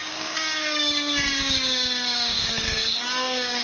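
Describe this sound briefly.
Parkside POF 1200 C2 plunge router running and cutting into a wooden block, its motor whine sagging and recovering as the bit bites into the wood.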